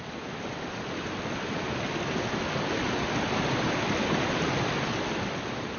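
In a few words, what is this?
river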